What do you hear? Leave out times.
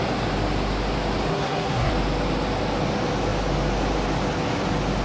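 Roller flour milling plant running: a loud, steady rushing noise of air and machinery with a faint steady hum underneath.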